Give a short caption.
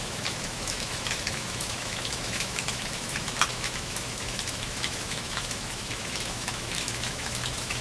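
Steady rain falling on shrub leaves and leaf-covered ground, with many sharp ticks of single drops striking close by.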